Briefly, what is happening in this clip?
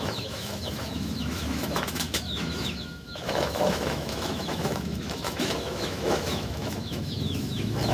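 Cement sliding and spilling out of a sack onto a heap of sand, with the sack rustling as it is shaken.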